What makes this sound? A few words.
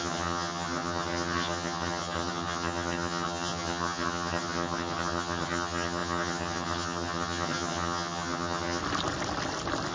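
simmering food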